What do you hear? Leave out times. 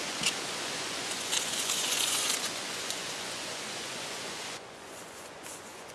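Small scrapes and clicks of hand mortar work, a steel trowel scraping and tapping wet mortar on the tops of concrete blocks, over a steady hiss.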